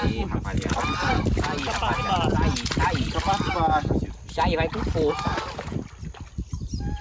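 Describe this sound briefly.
Geese honking in a repeated run of short calls, mixed with people's voices.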